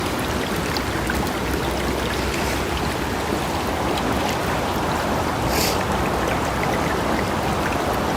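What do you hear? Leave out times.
Shallow stream trickling over pebbles, a steady even rush of water.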